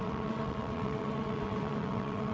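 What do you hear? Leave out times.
John Deere self-propelled forage harvesters and tractors picking up silage together: a loud, steady drone of many diesel engines and machines running at once, with a held whine above it.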